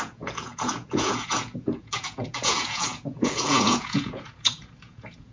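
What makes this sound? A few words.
drinking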